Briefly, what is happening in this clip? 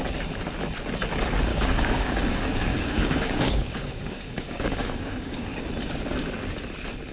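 Mountain bike riding fast over a dirt trail: continuous tyre and rolling noise with the bike rattling and knocking over bumps, picked up by a chin-mounted action camera.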